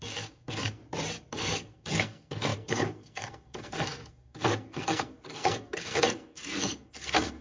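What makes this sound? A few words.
ice scraping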